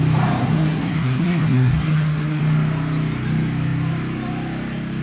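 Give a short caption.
A steady low mechanical drone, like a motor or engine running.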